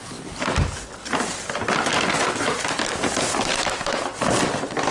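White paper shopping bag rustling and crinkling as hands rummage inside it and pull out clothes, with a thump about half a second in.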